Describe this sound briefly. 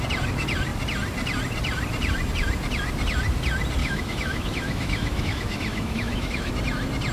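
Electric motor and gearbox of an ATW 'Seagull' RC ornithopter whining in flight.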